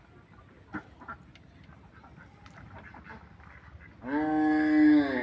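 A single long pitched animal call begins about four seconds in, holds steady for over a second, then drops and trails off. Two faint clicks come a little after half a second in.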